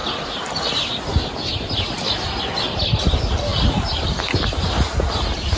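Small birds chirping over and over in a quick, steady run, with footsteps and light knocks on a dirt-and-stone path.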